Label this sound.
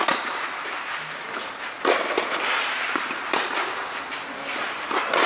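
tennis ball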